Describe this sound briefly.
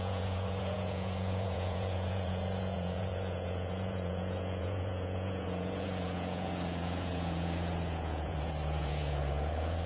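Tractor diesel engine running hard under heavy load, a steady, loud drone.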